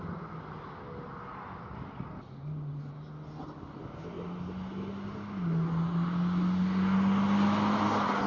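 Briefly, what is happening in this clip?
Race car engine held at high revs: it fades as the car moves away.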